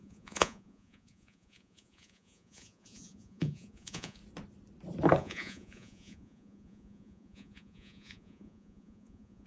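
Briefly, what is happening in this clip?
Handling sounds of a DJI Osmo Mobile 6 gimbal and its USB charging cable as the cable is fitted for charging. There are scattered soft clicks and rubbing.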